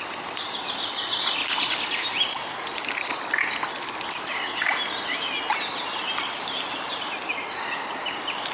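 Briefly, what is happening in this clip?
Steady outdoor background noise at the water with scattered small splashes and drips as mute swans feed with their heads under the surface, and faint high bird chirping now and then.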